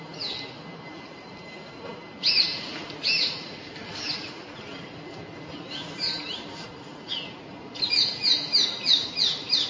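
A bird calling: short, sharp falling chirps now and then, then a quick run of about eight chirps near the end.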